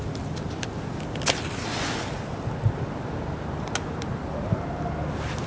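A cigarette being lit: a sharp strike about one and a half seconds in, followed by a brief flaring hiss, over a low steady hum. A second sharp click comes near four seconds in.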